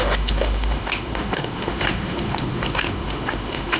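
Biting into and chewing grilled shashlik meat pulled off a wooden skewer: a run of small, irregular wet clicks and smacks of the mouth.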